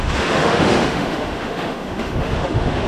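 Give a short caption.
Small waves washing up over the sand and draining back at the water's edge, with wind buffeting the microphone.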